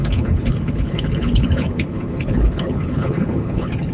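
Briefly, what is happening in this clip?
Car driving on a concrete road, heard from inside the cabin: a steady low rumble of engine and tyres, with faint light ticks and rattles scattered through it.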